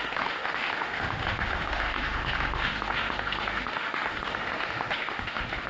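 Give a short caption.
Audience applauding.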